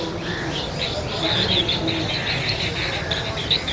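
Asian green bee-eaters calling: a steady run of short, high, trilling notes repeated many times a second, over a low background rumble.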